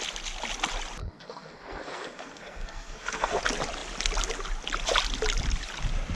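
River water rushing and splashing, with wind buffeting the microphone in gusts. The sound drops away briefly about a second in, then grows louder with more low rumble.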